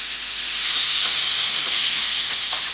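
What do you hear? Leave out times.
Strips of cuttlefish and onion frying in olive oil in a frying pan, stirred with a spatula.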